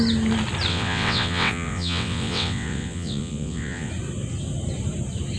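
A bird calling in a run of short, high, falling notes, about two a second, fading out a little past halfway, over a steady low outdoor background noise. A steady low tone sounds briefly at the start.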